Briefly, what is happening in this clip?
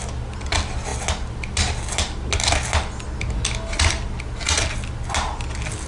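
Utility knife blade sawing through a sneaker's molded foam midsole: irregular scraping strokes with sharp crackling clicks as the blade catches and tears the foam. The blade is dull and drags.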